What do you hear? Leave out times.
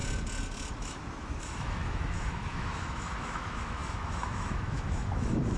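Day & Night variable-speed heat pump outdoor units running in cool mode: the condenser fan's steady rush of air over the low hum of the inverter compressor.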